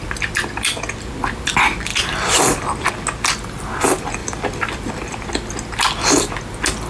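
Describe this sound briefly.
Close-up mouth sounds of a person eating wide starch noodles in chili oil: slurping the noodles in and chewing them, with wet smacks and clicks scattered throughout and a few louder slurps.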